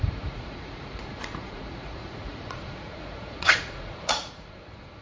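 Ring-pull lid of a metal dog food can being opened: a few light clicks as the tab is worked, then two sharp metallic snaps about half a second apart as the lid is peeled back.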